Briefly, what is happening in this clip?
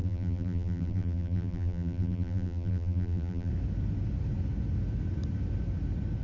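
Boeing 757-200 jet engines at takeoff thrust, heard from inside the cabin over the wing: a loud, steady low rumble with a faint steady whine through the takeoff roll and into the climb.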